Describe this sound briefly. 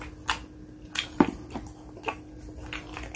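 A person chewing and eating fried fish with rice by hand.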